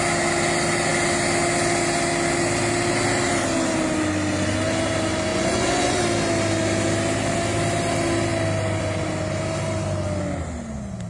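Heavy tractor diesel engines working hard as a Kirovets K-701 drags a tracked John Deere out of mud. The engine note wavers around halfway, then glides down and quietens shortly before the end as the engines ease off, leaving a lower drone.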